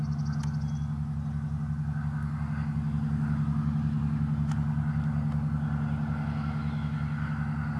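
Tecnam P2012 Traveller's twin six-cylinder piston engines and propellers running steadily as the aircraft taxis, a low drone with an even, regular throb.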